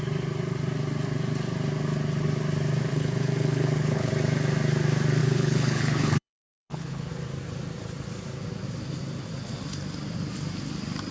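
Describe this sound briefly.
Steady low drone of motor vehicle engines, slowly rising and falling in pitch.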